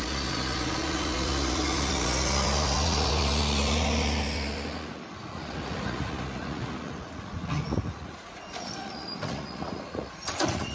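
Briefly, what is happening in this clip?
Garbage truck idling steadily.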